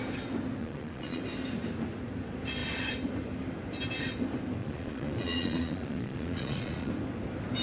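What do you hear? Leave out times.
Double-stack intermodal freight train rolling past with a steady low rumble.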